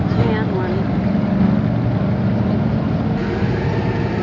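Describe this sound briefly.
Classic cars driving slowly past one after another, their engines and exhausts running at low speed.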